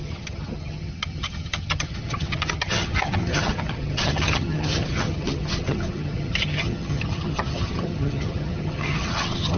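Hands handling a Blu-ray case, then leafing through a glossy photo booklet: rustling and flipping pages with light clicks and scrapes of paper and plastic, over a steady low rumble.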